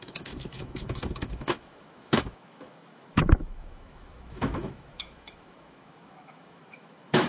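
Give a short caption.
Metal sockets and a steering box housing being handled on a metal workbench, clinking and knocking.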